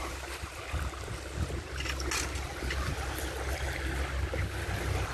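Wind buffeting the microphone: a steady low rumble with a light hiss over it. A single sharp click about two seconds in.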